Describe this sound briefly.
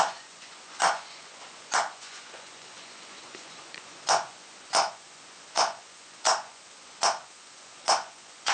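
Small hammer tapping an engraving tool into a silver sheet set in pitch.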